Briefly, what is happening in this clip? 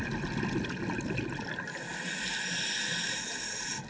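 Scuba diver breathing through a regulator underwater.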